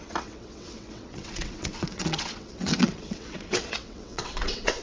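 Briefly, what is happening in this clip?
Kitchen handling clatter: irregular clicks, knocks and rattles of utensils and plastic containers being picked up and set down on a counter.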